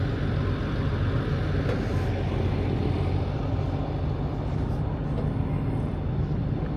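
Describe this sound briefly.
Flatbed tow truck's engine running at a steady idle.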